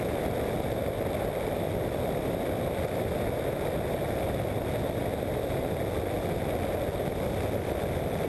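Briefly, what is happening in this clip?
Microlight trike in steady cruising flight, its engine and pusher propeller running at a constant, unbroken drone mixed with rushing air, heard from a camera out on the wing.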